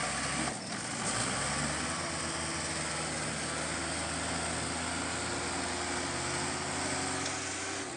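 Diesel engines of a JCB 3DX backhoe loader and a Mahindra 585 DI tractor running steadily under load as the loader lifts the front of the tractor. The engine note climbs slightly over several seconds, then drops about seven and a half seconds in.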